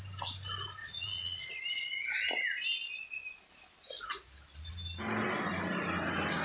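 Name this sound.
insects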